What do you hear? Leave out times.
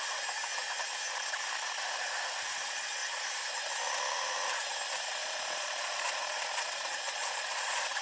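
SeeMeCNC Orion Delta 3D printer running a print, its motor and fan noise sped up tenfold into a steady high-pitched whirring, with tones that shift up and down as the head moves.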